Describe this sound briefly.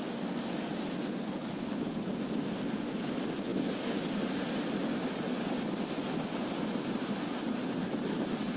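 Sea surf breaking and washing up a sandy beach in a steady rush, with wind buffeting the microphone.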